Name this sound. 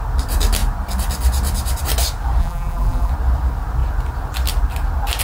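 file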